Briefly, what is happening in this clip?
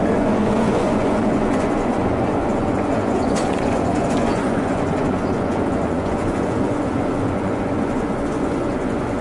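City bus on the road, heard from inside the passenger cabin.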